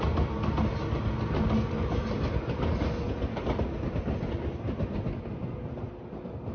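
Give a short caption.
JR 115-series electric local train passing on the track, its wheels rumbling and clicking over the rail joints.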